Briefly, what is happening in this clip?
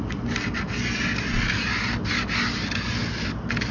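Pencil dragged along a steel rule on a sheet of 6061 aluminum, marking a cut line: two long stretches of scratchy rubbing.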